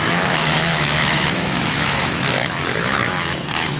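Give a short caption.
Several racing quad bikes (ATVs) running their engines hard round a dirt track, engine notes rising and falling as they rev and back off.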